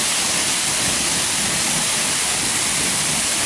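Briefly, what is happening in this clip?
Waterfall pouring onto rocks, with stream water rushing below: a loud, steady rush of falling water, mostly high hiss.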